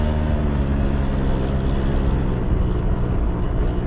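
Yamaha Jog scooter engine of a mini bike running steadily while riding, a continuous engine note with road and wind noise underneath.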